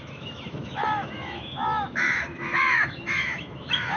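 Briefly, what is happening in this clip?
A flock of house crows cawing.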